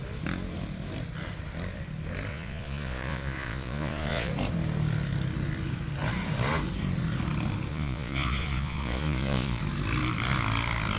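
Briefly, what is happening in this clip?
Motocross dirt bike engines revving on the track, the engine note rising and falling as riders accelerate and shift.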